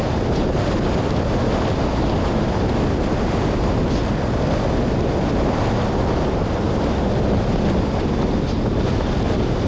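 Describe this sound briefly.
Loud, steady rumble of wind buffeting the microphone.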